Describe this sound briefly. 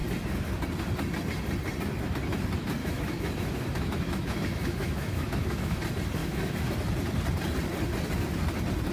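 Empty open-top coal hopper cars rolling past on steel wheels: a steady, loud rumble of wheels on rail, with clicking as the wheels cross rail joints.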